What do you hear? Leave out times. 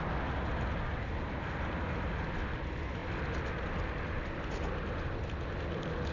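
Steady wind rush on the microphone with tyre and road rumble while riding a Niu KQi3 Pro electric scooter.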